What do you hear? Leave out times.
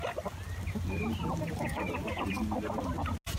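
A flock of hens and roosters clucking with many short, overlapping calls.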